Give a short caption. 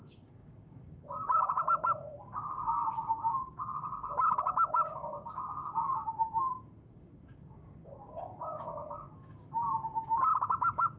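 Zebra dove (perkutut) cooing.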